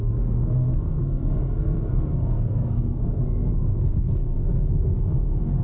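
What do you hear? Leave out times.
Hyundai Verna diesel automatic accelerating hard from a standstill, heard from inside the cabin: a steady loud rumble with the engine note climbing through the gears. After it passes 100 km/h the car slows down, off the throttle.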